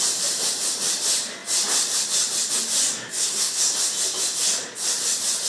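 A roomful of band students making a rhythmic hissing, shaker-like noise together in repeated phrases about a second and a half long, each broken by a short pause, like measures of a rhythm exercise.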